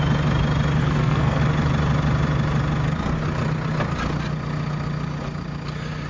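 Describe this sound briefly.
A vehicle engine running steadily.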